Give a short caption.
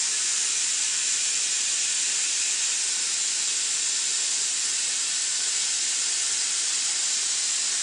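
CNC plasma torch cutting steel plate into slats: a loud, steady hiss from the plasma arc and its air jet.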